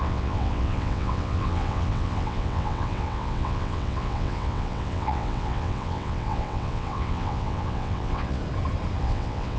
中華路五段375巷, Xiangshan Dist., Hsinchu City - In the channel below the track
In the channel below the track, Water flow sound, The train passes by, Zoom H2n MS+XY